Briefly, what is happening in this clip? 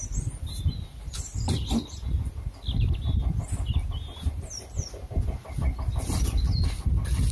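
Small birds chirping now and then over a low rumbling background.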